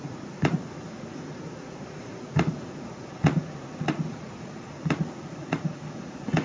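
Sharp, single clicks of an Asus ROG GU501G laptop's touchpad, about eight of them at uneven spacing, roughly one a second.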